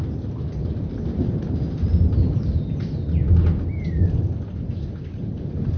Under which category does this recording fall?
Soundscapes > Nature